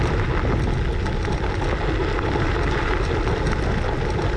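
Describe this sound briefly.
Steady wind rush on a GoPro Hero 8's microphone while riding a scooter along a road, with the rumble of the scooter's wheels on the surface.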